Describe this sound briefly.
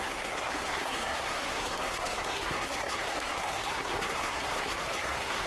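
Steady running water of a stream.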